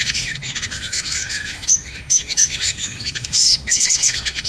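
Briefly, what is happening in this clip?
Male olive-backed sunbird singing: high, rapid rolling trills and sharp chirps, in long runs broken by short pauses.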